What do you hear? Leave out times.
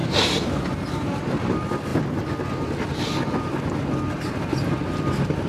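Doosan excavator's diesel engine running steadily, heard from inside the cab, while the bucket drags brush. A few clicks.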